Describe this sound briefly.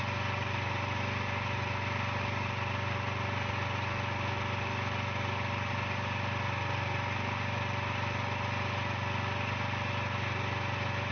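Small engine mounted on a portable truck scale trailer, running steadily at a constant speed.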